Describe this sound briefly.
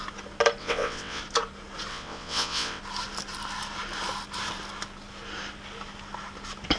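A hand rubbing and smoothing camouflage vinyl film onto a shotgun forend: soft, dry, irregular rustling and scraping with scattered light clicks and crinkles of the film.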